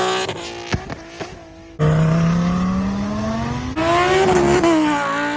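Several cars accelerating hard past on a road, one after another in short clips that cut about every two seconds, among them a Lamborghini Huracán and a mid-engine Corvette. Engines rev up through the gears, one with a long rising pitch and another high-revving with a quick shift in the middle.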